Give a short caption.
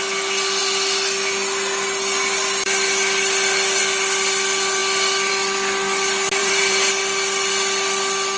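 Table saw running with a steady whine while cutting grooves along wooden boards.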